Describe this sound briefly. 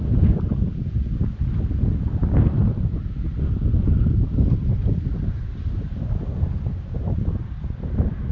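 Wind buffeting the microphone: a steady low rumble with gusty rises and falls.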